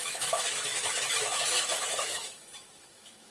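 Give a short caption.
A spoon stirring in a stainless steel saucepan, scraping and clinking against the pot as sugar and salt are mixed into hot water for a yeast dough.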